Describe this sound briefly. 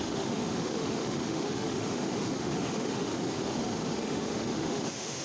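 Whitewater rapids rushing over and around boulders, a steady full rush of water.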